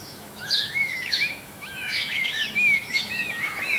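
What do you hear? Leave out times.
Small garden songbirds chirping and twittering, a busy run of short calls and quick rising and falling notes.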